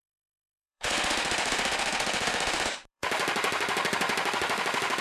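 Automatic gunfire: two long bursts of rapid shots, about ten a second, the first starting about half a second in and the second following a brief pause a couple of seconds later.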